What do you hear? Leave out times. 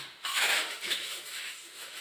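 Ceramic toilet bowl being handled and shifted on a concrete floor while it is fitted over the drain pipe: a string of short, irregular scrapes and knocks.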